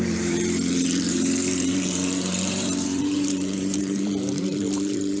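Mid-size motorcycle with a modified, aftermarket muffler running at a steady idle, with a rushing noise over its first few seconds.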